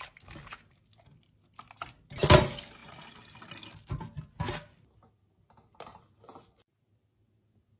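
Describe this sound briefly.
Flour-and-water dough being squeezed and kneaded by hand in a bowl of water: irregular wet squelches, drips and sloshes.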